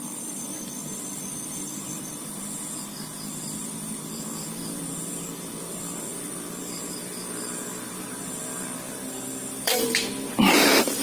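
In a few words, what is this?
air rifle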